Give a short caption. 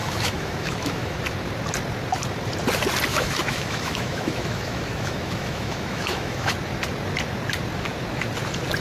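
Gold pan being swirled and dipped in shallow water while panning down gravel: faint sloshing and trickling of water over the pan, with short splashes and clicks now and then.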